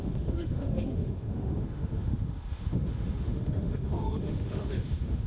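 Wind buffeting the microphone: a loud, low, gusting rumble.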